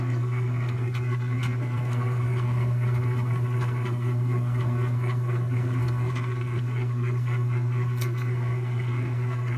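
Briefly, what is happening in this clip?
A steady low hum that does not change, with a few faint ticks.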